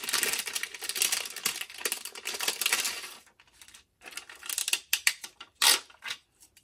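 A clear plastic bag of stickers crinkling as it is handled, steadily for about three and a half seconds, then a few scattered crinkles and clicks, with one sharp click about five and a half seconds in as the pack is set down on the mat.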